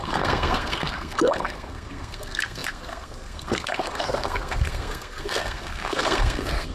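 Lake water lapping and sloshing around a camera held at the waterline, with scattered small splashes.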